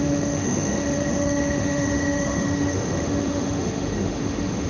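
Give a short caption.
Boeing KC-46 tanker's twin turbofan engines running at taxi power as the jet rolls past: a steady jet whine over a low hum.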